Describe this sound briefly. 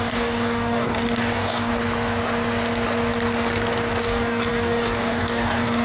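Close-miked soft eating sounds: chewing, small wet mouth clicks, and fingers squishing rice mixed with mashed elephant foot yam, with a few sharper clicks. A steady low hum runs underneath.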